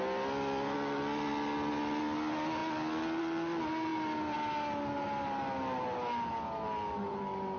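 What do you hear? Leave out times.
Sportbike engine heard on board at speed.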